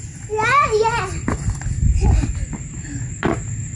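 A young child's short, high-pitched voiced call rising in pitch, about half a second in, during outdoor play. After it comes a quieter stretch with a low rumble and a few light knocks.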